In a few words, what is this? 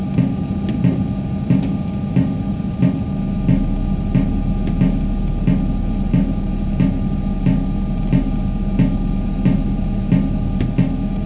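ticking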